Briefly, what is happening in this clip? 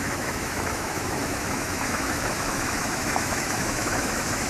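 Steady rush of splashing water pouring from a wooden log flume into a stream.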